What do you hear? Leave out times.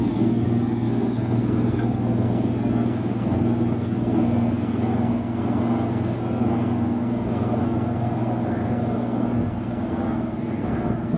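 Engine of a small passenger ferry launch running steadily under way, a low, even drone.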